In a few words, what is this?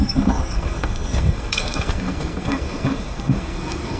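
bird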